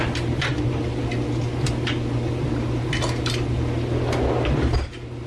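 Kitchen items being handled and put away: a run of light clicks, clinks and clatters of dishes and containers, over a steady low hum, with a louder thump about four and a half seconds in.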